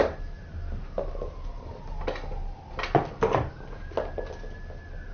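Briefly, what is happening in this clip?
Kittens batting a ping-pong ball and small toys about, giving scattered knocks and clicks.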